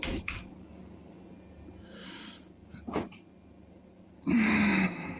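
Mostly quiet, with a single small click about three seconds in and a short, sharp breath near the end.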